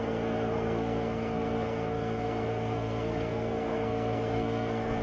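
Outrigger fishing boat's engine running steadily at cruising speed, with an even, unchanging drone and the hiss of water along the hull.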